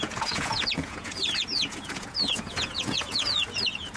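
Jersey Giant chicks peeping: a string of short, high peeps, each falling in pitch, several a second from more than one chick.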